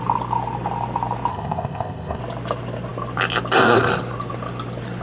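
Goryangju (kaoliang liquor) pouring slowly from a bottle in a thin trickle, the flow held back by the bottle's small spout holes, with a brief louder burst about three and a half seconds in.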